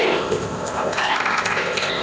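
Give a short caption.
Shouting voices during a taekwondo sparring bout.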